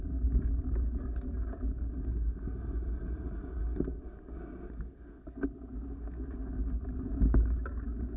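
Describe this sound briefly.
Steady low rumble of wind and motion on a moving action camera's microphone as it travels along a rough dirt trail, with scattered sharp knocks and rattles from bumps.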